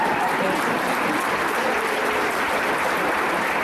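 Theatre audience applauding, a steady wash of many hands clapping.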